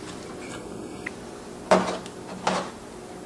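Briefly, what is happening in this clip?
An English cucumber being grated on a stainless steel box grater into a glass bowl.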